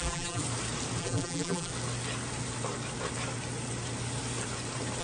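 Sliced red onions frying in hot oil in a nonstick pan, stirred with a spatula: a steady sizzle with small crackles, the start of browning the onions.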